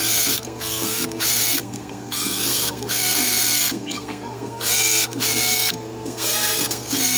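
Cordless drill with a 7/32 bit drilling holes into the top of a car radio head unit. It runs in a series of short trigger bursts, each whine rising in pitch as the motor spins up and then holding steady.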